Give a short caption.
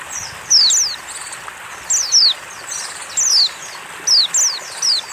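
Female white-eye (pleci) calling.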